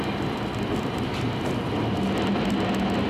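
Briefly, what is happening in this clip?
Cabin running noise of an E5-series Shinkansen at high speed: a steady rumble and rush with a low hum, heard from inside the passenger car.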